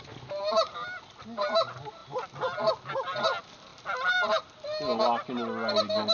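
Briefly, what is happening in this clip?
Canada geese honking and clucking in quick, uneven calls.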